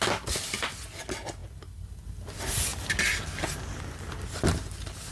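Hands handling a plastic Blu-ray case and cardboard slipcover: a few light clicks and rustles, with a sharper knock of the case about three-quarters of the way through.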